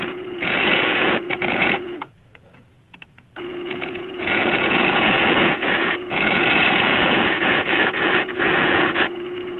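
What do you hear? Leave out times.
Wood lathe running with a steady motor hum while a hand-held turning tool cuts the spinning dead-ash bowl blank, a rough scraping noise that comes and goes as the tool is pushed in and lifted off.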